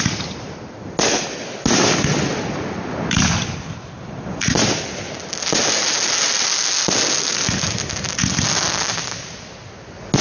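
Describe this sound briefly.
Aerial firework shells bursting in quick succession, sharp bangs one after another, with two long stretches of hissing crackle.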